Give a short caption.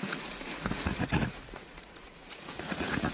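Plastic bags and clear plastic wrapping crinkling and rustling as gloved hands dig through rubbish in a dumpster, with scattered knocks of items being moved.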